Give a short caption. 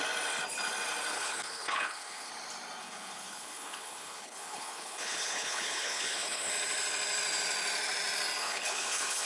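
A few short bursts of a cordless drill driving screws into pine boards.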